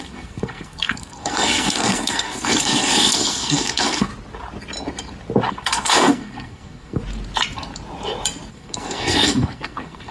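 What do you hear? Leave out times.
Close-up eating sounds of a person slurping spicy instant noodles: repeated short wet sucks and mouth smacks.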